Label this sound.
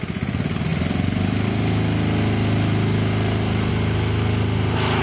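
pump engine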